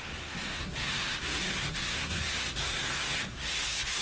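Stockinette cloth rubbing beeswax into the cut edge of a plywood shelf: a faint scratchy rubbing in back-and-forth strokes, about two a second.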